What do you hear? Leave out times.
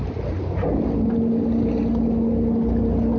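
Passenger boat's engine running.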